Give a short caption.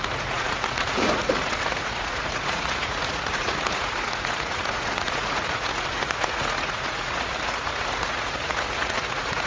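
Heavy rain falling steadily, a dense even hiss.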